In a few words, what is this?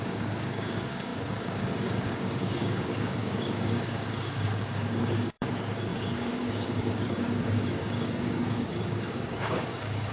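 mechanical hum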